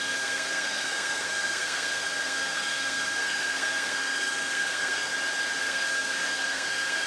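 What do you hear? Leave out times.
Hair dryer running steadily: a rushing hiss of blown air with a steady high whine from its motor.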